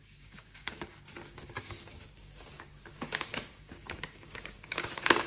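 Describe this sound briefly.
A folded paper safety leaflet being unfolded and opened out by hands in cotton gloves: irregular rustling and crinkling of paper in uneven bursts, with brief pauses between handlings.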